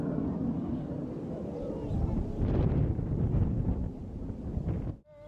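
Wind buffeting the camera's microphone, a loud, steady, low rumble that cuts off abruptly about four and a half seconds in, followed by a brief high-pitched voice.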